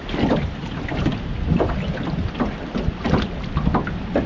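Water slapping and sloshing against the hull of a small John boat in irregular little splashes, over a steady rumble of wind on the microphone.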